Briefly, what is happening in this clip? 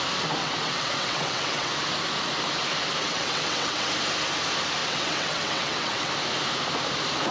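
Steady, even rushing noise.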